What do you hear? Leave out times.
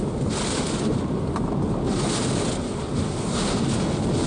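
Hurricane wind and driving rain heard from inside a vehicle's cabin: a steady low rumble with irregular gusts of hiss as rain is flung against the windshield.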